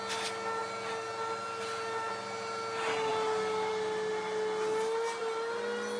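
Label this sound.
vacuum cleaner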